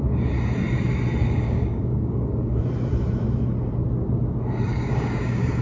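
A person breathing in and out during an exercise flow: about four soft, hissy breaths, one roughly every two seconds, over a faint low steady hum.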